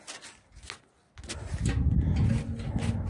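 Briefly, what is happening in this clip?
Close handling and rubbing noise as a jumper wire is bent and worked in among the tractor's wiring.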